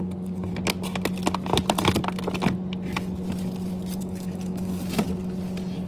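Irregular sharp clicks and light knocks, most frequent in the second and third seconds, over a steady low hum.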